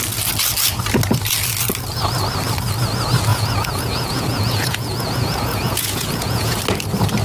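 Brown kraft-paper mailer being cut and torn open by hand: the paper crackles and rips in short bursts. The loudest rustling and tearing comes near the end as the torn flap is pulled back.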